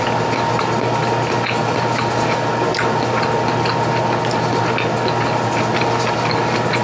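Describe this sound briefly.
A person chewing a mouthful of burger: scattered soft, wet mouth clicks and smacks.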